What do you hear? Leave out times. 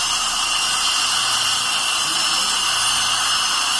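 Dental drill whining steadily as it cuts decay out of a tooth, over the hiss of a suction tube in the mouth.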